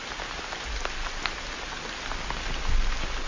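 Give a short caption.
Steady rain pattering, with a few sharp clicks and soft low thumps from paper being handled.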